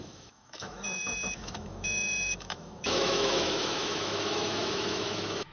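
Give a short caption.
A run of car sounds.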